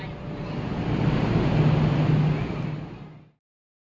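Ambient noise of a busy station platform: an even rushing noise with a steady low hum that swells over the first two seconds, then fades out to silence about three and a half seconds in.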